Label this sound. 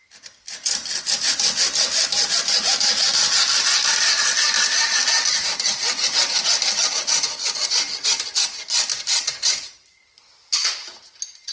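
hacksaw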